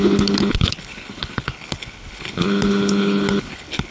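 Camcorder zoom motor running with a steady hum. It stops abruptly about a second in and runs again for about a second in the middle. Scattered sharp clicks throughout, loudest just before the hum first stops.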